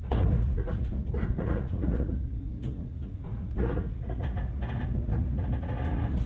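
Inside a JR 211 series 3000 electric train: a run of clunks and knocks over a low rumble, then from about five seconds in the MT61 externally ventilated traction motors start a slowly rising whine as the train pulls away and accelerates.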